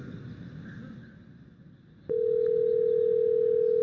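Telephone ringback tone: a single steady ring lasting about two seconds, starting a little over two seconds in. It is the sound of an outgoing call ringing at the other end, still unanswered.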